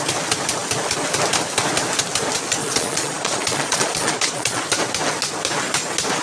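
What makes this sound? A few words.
punching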